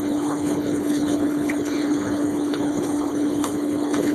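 A steady electrical hum on one unchanging pitch, with a few faint clicks.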